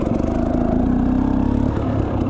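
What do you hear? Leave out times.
Dirt bike engine running under load, its pitch rising and falling repeatedly as the throttle is opened and closed and gears change.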